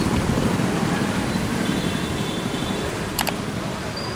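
Steady hiss and low rumble of a vehicle driving on a rain-wet road, with a single sharp click about three and a half seconds in.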